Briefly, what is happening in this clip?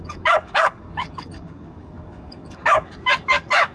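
Small dog barking.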